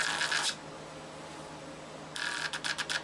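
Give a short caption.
Small thermal receipt printer printing a test page.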